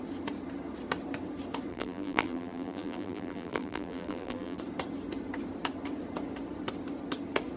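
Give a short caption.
Bare hands squeezing and patting a ball of mashed potato to seal it around a cheese filling, making irregular soft wet clicks and smacks. A steady low hum runs underneath.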